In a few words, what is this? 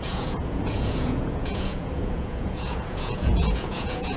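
sandpaper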